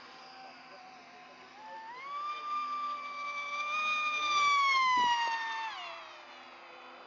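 High-pitched whine of the electric Multiplex Funjet's motor and propeller on a 6S setup. It builds from about one and a half seconds in to a loud fly-by, then drops in pitch and fades.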